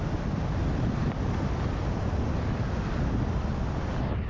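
Wind buffeting the microphone of a camera carried by a skier moving fast downhill, with the skis hissing over packed, groomed snow. The high hiss drops away shortly before the end.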